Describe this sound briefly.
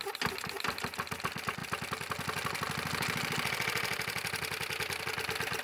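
Single-cylinder Johnson Iron Horse engine running steadily.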